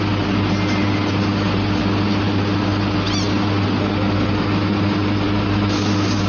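A steady low hum throughout, with a kitten giving a faint, short, high mew about three and a half seconds in.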